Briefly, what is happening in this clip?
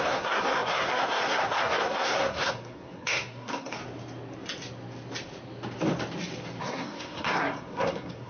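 Handsaw cutting a wooden batten with quick, even back-and-forth strokes. A few lighter strokes start the cut.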